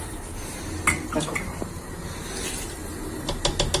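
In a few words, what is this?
ladle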